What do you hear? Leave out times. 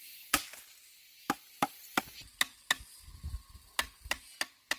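Knife chopping food on a wooden cutting board.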